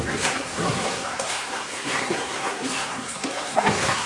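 Water splashing and trickling in a flooded cave, a continuous wet wash with small irregular splashes around rowboats on the cave stream.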